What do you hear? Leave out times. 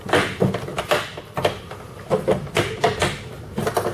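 Plastic door panel of a 1998 Chevy pickup being pried off with a trim clip tool: an irregular run of sharp clicks, snaps and knocks as the panel's push-in retaining clips pop loose and the panel shifts against the door.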